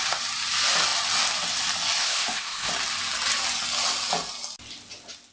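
Soaked basmati rice sizzling in hot oil as it is stirred and turned with a silicone spatula in a nonstick pan, with light scrapes of the spatula; the rice is being roasted in the oil. The sizzle fades away near the end.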